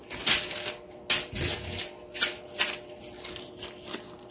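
Small plastic zip-lock bags of diamond-painting resin drills crinkling as they are handled and swapped, in a quick string of irregular rustles.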